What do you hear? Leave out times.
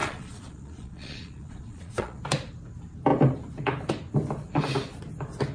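Tarot cards being shuffled and handled.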